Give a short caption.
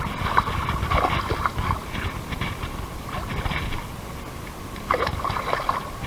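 Hooked bass splashing at the surface beside a kayak, with water sloshing and dripping as it is landed: several short splashes over a steady watery wash.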